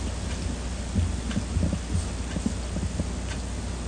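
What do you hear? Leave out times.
A domestic cat purring, a low steady rumble.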